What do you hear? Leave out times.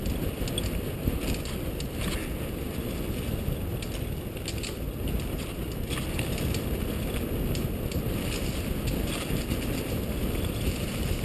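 Mountain bike riding down a leaf-covered dirt singletrack: tyre and trail rumble mixed with wind buffeting the camera microphone.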